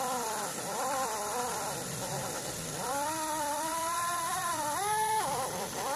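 A handheld buffing grinder whines as it smooths down the glued repair on a tyre's outer sidewall. Its pitch sags and rises as it is pressed on and eased off, jumping up and then dropping about four and a half seconds in.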